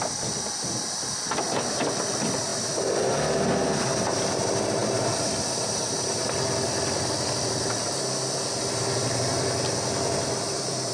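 Boat motor running steadily, louder for a couple of seconds about two and a half seconds in.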